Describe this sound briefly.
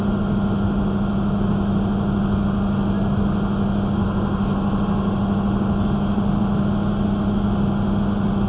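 Steady low drone of a stopped vehicle's engine idling, heard from inside the cab, with a constant low hum throughout.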